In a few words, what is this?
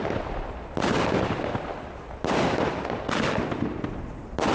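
firework battery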